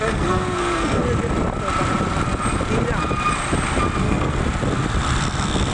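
Steady riding noise on a moving motorcycle: a continuous low rumble of engine, road and wind on the microphone.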